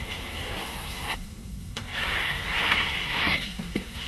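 Plastering trowel scraping over wet facade render: a rough scrape that swells about two and a half seconds in and lasts about a second.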